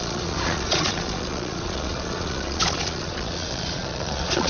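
Water running and splashing over a steady low mechanical hum, broken by three short, sharp noises about two seconds apart.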